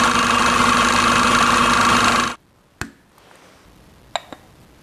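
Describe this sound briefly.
Wood lathe running steadily with a motor hum while it winds sewing thread onto a turned spool.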